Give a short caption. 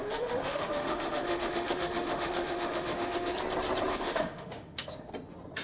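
Janome computerized sewing machine stitching a fabric strip.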